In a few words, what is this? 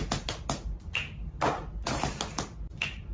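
clicks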